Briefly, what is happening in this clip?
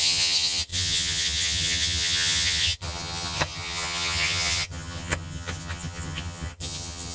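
Oil and a green pepper sizzling on a hot stone slab heated by embers underneath. The sizzle is heard in short edited stretches that cut off abruptly and restart several times.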